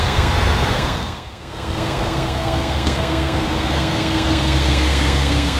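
A TW 6000 Stadtbahn light-rail train runs past with a steady low rumble of wheels and running gear. About one and a half seconds in, the sound briefly drops away at an edit. It then comes back as the same train running farther off, with a low steady whine over the rumble.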